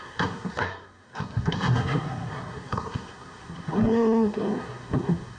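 Handling noise of a glass terrarium's clamp lamp and screen top: a sharp click about half a second in, then irregular knocks and rattles.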